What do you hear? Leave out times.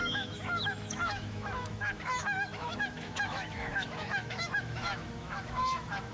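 A flock of geese honking, many short calls overlapping throughout.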